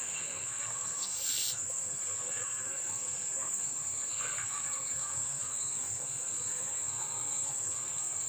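A steady high-pitched buzz, like insects, runs throughout, with faint chewing and eating-by-hand sounds, and a brief soft click about one and a half seconds in.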